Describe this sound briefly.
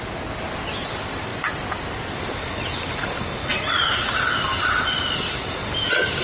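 Insects chirring steadily in one high, even band.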